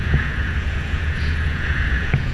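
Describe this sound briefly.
Wind buffeting the microphone of a bicycle-mounted camera while riding, with a steady low rumble and hiss from the road and tyres.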